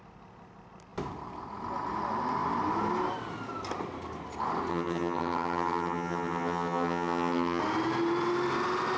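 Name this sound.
diesel engine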